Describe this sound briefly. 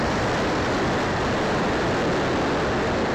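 Loud, steady rush of airflow and electric motor and propeller noise from a small camera riding on an electric RC model plane in flight, overloading its microphone.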